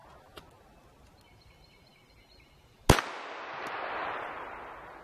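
A single 9mm pistol shot a little over two and a half seconds in, a sharp crack followed by an echo that fades over about two seconds. A light click comes under half a second in.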